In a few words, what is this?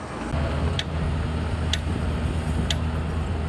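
bulldozer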